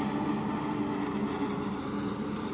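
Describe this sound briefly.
Tractor-driven forage harvester chopping standing maize for silage and blowing the cut crop through its spout into a trailer, over the steady running of the tractor engines under load.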